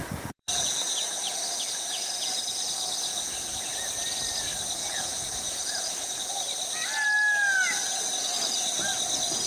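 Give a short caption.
Wild outdoor ambience.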